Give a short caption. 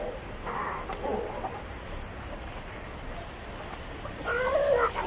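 Chickens calling.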